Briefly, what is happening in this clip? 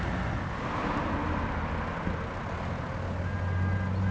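Several cars driving past one after another, engines running with a steady low drone. Tyre and engine noise swells as each car passes, and the engine note rises at times as cars pull away.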